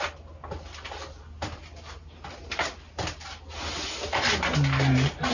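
Handling of a saw blade in its plastic blister pack: scattered clicks and taps, then a louder stretch of crinkling and rustling about three and a half seconds in.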